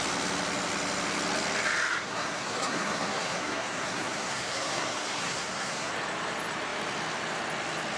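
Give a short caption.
Tractor engine running as it tows the pulling sled back down the track.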